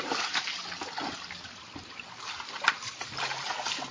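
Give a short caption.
Shallow river water trickling over rocks.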